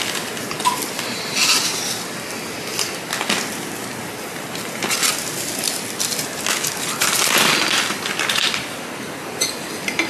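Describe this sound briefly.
Hands handling a plant pot, moss-pole base and roots.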